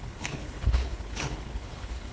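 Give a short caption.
Footsteps on loose wooden pallets laid over rubble: a run of separate knocks and thuds.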